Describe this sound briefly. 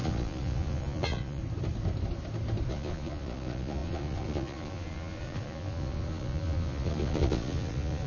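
Clams being stir-fried in a wok over a fierce fire: a steady low roar from the stove and a hissing sizzle.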